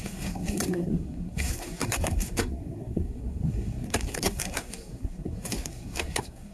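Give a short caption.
A run of sharp, irregular clicks and taps over a low rumble.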